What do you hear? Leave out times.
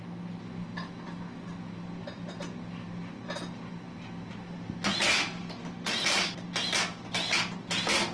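Ratchet torque wrench clicking and steel tools knocking on steel as the bolts of pendulum-jaw adapter plates are run down on a machine vise.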